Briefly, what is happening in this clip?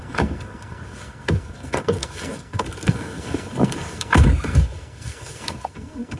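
Scattered clicks and knocks of someone climbing into a Ford pickup's cab.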